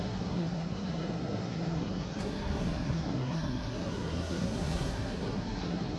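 Light propeller aircraft in flight: a steady piston-engine and propeller drone with a low hum under heavy wind rush.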